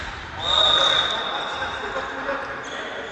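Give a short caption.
A volleyball rally in an echoing sports hall.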